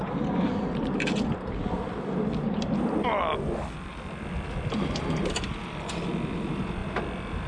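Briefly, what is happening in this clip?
Wind and water noise around a small fishing boat.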